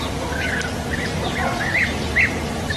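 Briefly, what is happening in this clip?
A flock of European bee-eaters calling in flight, many short calls overlapping one another continuously.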